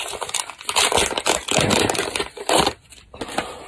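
Plastic wrapper of a McDonald's Pokémon card pack being torn open and crinkled in the hands, a run of sharp crackles that stops about three seconds in.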